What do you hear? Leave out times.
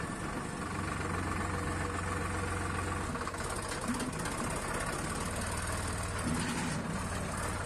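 Diesel engine of a Sonalika DI 42 RX 42 hp tractor running steadily as the tractor is driven, heard close from the driver's seat.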